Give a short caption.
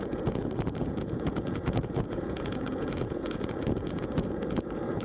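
Rushing wind and tyre/road noise on a camera microphone riding along on a road bike, with frequent small knocks from bumps in the road.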